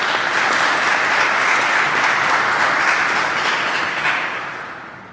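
Audience applauding steadily, the applause dying away over the last second and a half.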